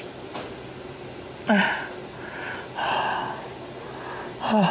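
A man crying quietly: two short breathy sobs with a falling pitch, one a little under two seconds in and one near the end, with a sniff between them.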